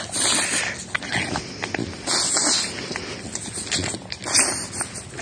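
French bulldog breathing noisily and snuffling at a hand, a loud hissy breath about every two seconds.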